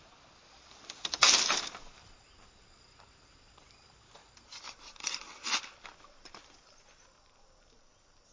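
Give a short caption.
Green bamboo being handled and split with a machete: sharp knocks and cracks.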